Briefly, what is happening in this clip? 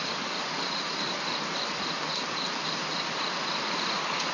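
Steady rain falling onto a swimming pool's water and the paving around it, a continuous even hiss. A high, fast-pulsing insect chirp runs under it.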